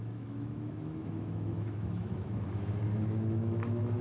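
Two CN diesel-electric freight locomotives approaching, their engines a low steady drone that grows louder. A horn sounds over it from about half a second in, its chord held and then cut off near the end.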